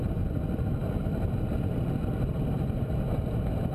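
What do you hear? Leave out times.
Steady wind rumble buffeting a handlebar-mounted action camera's microphone on a bicycle descending at close to 50 mph, with tyre road noise mixed in. It stays loud and unbroken throughout.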